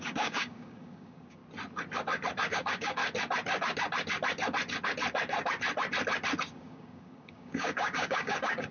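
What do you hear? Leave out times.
Half-round jeweler's file rasping across sterling silver wire in fast back-and-forth strokes.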